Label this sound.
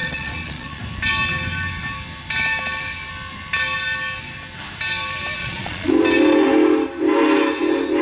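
train horn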